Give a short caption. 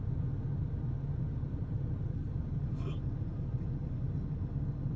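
A car idling, heard from inside its cabin as a steady low rumble.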